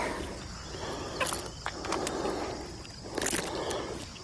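Handling noise as a small bass is swung out of the water and taken in hand: rustling with scattered light clicks, and one sharp knock about three and a half seconds in.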